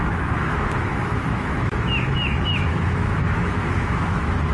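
Outdoor ambience: a steady low rumble and hiss, with a small bird giving three quick chirps about two seconds in.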